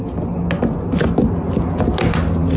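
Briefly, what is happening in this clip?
Honda K-series steel rocker arms and shaft clicking and clinking as they are handled and refitted by hand.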